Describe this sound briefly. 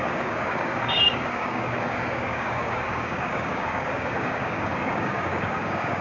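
Floodwater rushing down a street, a steady rushing noise from the fast, turbulent current.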